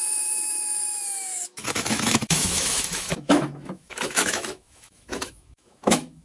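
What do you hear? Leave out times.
A series of short household handling sounds.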